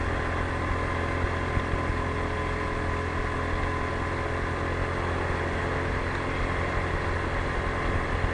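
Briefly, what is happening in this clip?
Motorcycle engine running at a steady speed while riding, with a constant rush of road noise.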